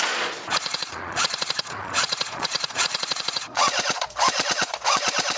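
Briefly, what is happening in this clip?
Airsoft guns firing one after another, beginning with a VFC H&K 417 gas blowback rifle: single sharp shots mixed with fast full-auto bursts.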